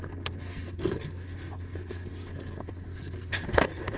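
Light clicks and knocks of a bathroom sink faucet's metal handle and fittings being worked by hand, with a short cluster of louder clacks near the end, over a steady low hum.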